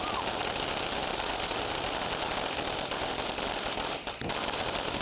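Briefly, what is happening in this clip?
Tiki ground fountain firework burning.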